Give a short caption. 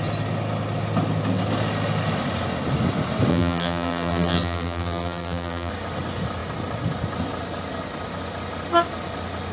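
Diesel engines of a JCB 3DX backhoe loader and tipper lorries running.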